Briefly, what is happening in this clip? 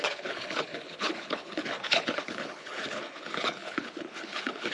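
Cardboard fuel-filter box being opened by hand: the flaps rustle and crinkle in a busy, irregular run of small scrapes and crackles as the new filter is worked out.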